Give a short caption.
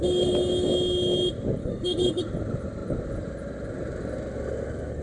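Vehicle horn honking in traffic.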